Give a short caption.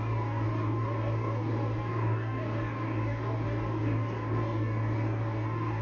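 Armatrac 854 Lux tractor's diesel engine running steadily under load, pulling a trailed disc harrow across unploughed ground. A loud, steady deep drone.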